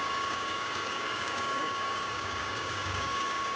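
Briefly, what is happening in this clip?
Milling machine spindle running a 1/4-inch end mill as it cuts a slot into a round metal sleeve: a steady high whine over the noise of the cut.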